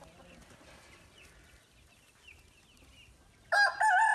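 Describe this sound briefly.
Hens clucking quietly.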